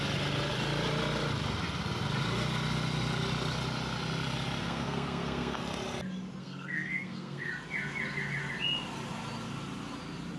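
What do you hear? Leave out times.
Outdoor ambience picked up by a phone's microphone.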